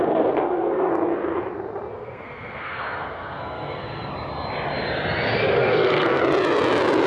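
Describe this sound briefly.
Jet noise from an F-35A's single afterburning turbofan as the fighter maneuvers overhead. The roar swells and fades as the aircraft turns.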